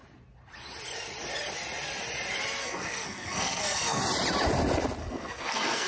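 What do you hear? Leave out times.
ARRMA Outcast 6S BLX RC truck's brushless electric motor whining, its pitch rising and falling as the throttle is worked.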